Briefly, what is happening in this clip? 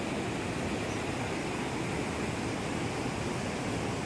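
Water rushing steadily over a low weir and down through rocky rapids: a continuous, even rush of white water.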